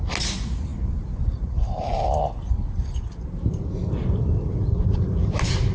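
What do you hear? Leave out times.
Golf irons striking balls off the tee.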